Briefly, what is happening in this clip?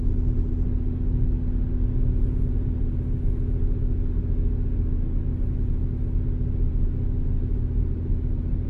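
Car driving along: a steady low rumble of road and engine noise with a constant hum running under it.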